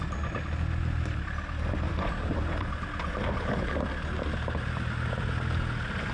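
Land Rover Defender four-wheel drive crawling up a steep rocky climb, its engine running steadily at low revs, with rocks crunching and knocking under the tyres throughout.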